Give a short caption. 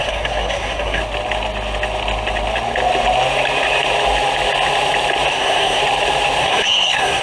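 Mercury 75 hp four-stroke outboard driving a RIB at speed, under loud wind and water noise.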